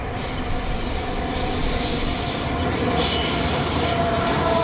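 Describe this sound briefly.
Melbourne High Capacity Metro Train electric multiple units running through a station: the electric traction drive whines with tones that glide in pitch over a steady rumble of wheels on rail.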